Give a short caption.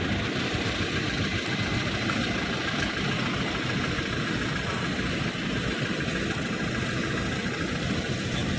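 A parked helicopter's turbine engine running at ground idle, a steady, even drone.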